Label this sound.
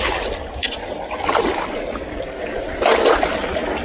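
fish splashing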